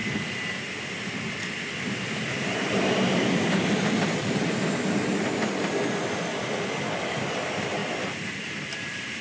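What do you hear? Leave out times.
Floatplane's propeller engine running steadily, heard from inside the cabin as the plane moves on the water.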